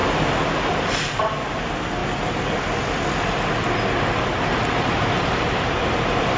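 Diesel fire engines running as they roll slowly past in a line, with a short sharp hiss about half a second in.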